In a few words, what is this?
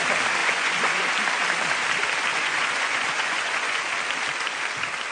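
applause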